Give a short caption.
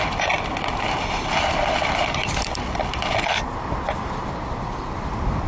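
An eastern gray squirrel scrabbling in crusted snow right at the microphone.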